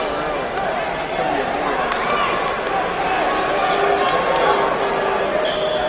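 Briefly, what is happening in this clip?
Crowd of spectators talking and shouting at once in a large indoor arena, many voices overlapping with no single clear speaker.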